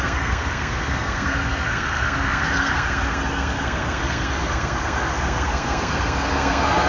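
Steady rumble of road traffic with a faint low hum, swelling a little about two and a half seconds in and again near the end as vehicles go by.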